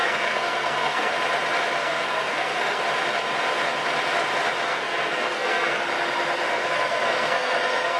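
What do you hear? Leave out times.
Colchester Master 1200 lathe running with the Z-axis (longitudinal) power feed engaged, the carriage travelling along the bed: a steady mechanical gear whine with several held tones.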